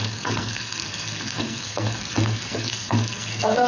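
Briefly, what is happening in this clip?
Mıhlama (cornmeal, butter and melted cheese) sizzling in a hot metal pot while it is stirred with a wooden spoon, the spoon scraping and knocking against the pot.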